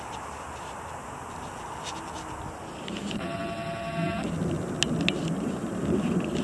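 Outdoor background noise. A low rumble grows louder about two and a half seconds in. Near the middle a buzzing tone sounds once for about a second, and a few short, high ticks come on either side of it.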